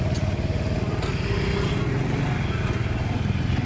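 Motorcycle engine running steadily while riding along a street, with road noise.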